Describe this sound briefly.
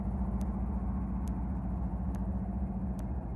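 Diesel-electric freight locomotive's engine running as it moves slowly along the track.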